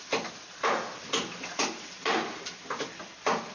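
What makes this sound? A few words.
chicken pieces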